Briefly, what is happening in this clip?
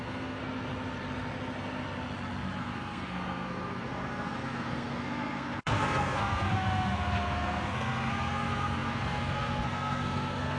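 An engine running steadily, its pitch wavering slightly.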